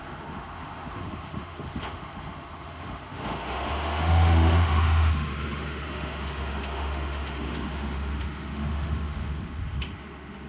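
John Deere farm tractor with a front loader running and driving close past, loudest about four and a half seconds in with a deep engine hum, while a high whine falls in pitch as it goes by; the engine then carries on more quietly as the tractor moves away.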